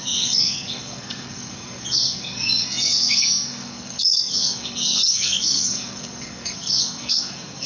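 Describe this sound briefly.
A flock of aviary birds chirping and squawking without pause: dense, high-pitched calls in quick overlapping clusters.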